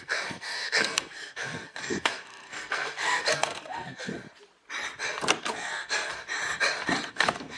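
A door handle is worked and doors bang and thud, with many sharp knocks, while a frightened person pants heavily.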